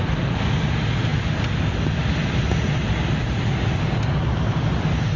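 Tohoku Shinkansen Hayabusa bullet train running at speed on the viaduct, heard inside the passenger car: a steady low rumble with a rushing noise over it.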